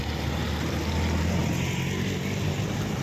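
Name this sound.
motorcycle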